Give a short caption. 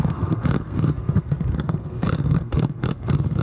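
Bicycle rolling along a concrete sidewalk, heard from a phone mounted on the bike: a steady rumble with constant rapid rattling and knocking from the bike and mount.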